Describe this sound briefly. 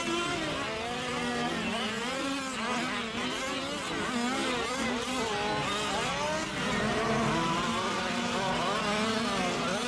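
Several gas-powered 5th-scale RC trucks' small two-stroke engines running at once, revving up and down over and over so that their pitches keep rising and falling.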